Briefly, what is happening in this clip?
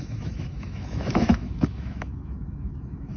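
Large cardboard firework box being handled and shifted on a concrete floor.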